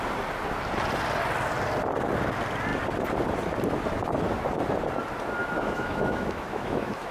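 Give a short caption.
City street traffic.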